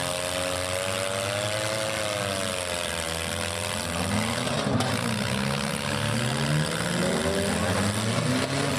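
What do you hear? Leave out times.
Several stock compact-car engines revving hard in a demolition derby, their pitch rising and falling again and again as the cars accelerate, back up and push against each other.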